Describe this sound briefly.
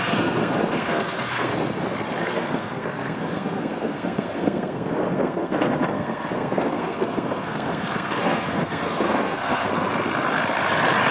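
Antonov An-2's nine-cylinder Shvetsov ASh-62 radial engine and propeller running at taxi power as the biplane taxis and turns, swelling a little now and then.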